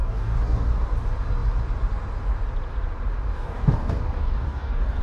all the mornings of the ... - jan 30 2013 wed
Maribor, Slovenia, 30 January 2013